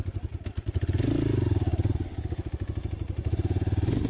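Trail motorcycle engine running under throttle, revving up about a second in and holding there.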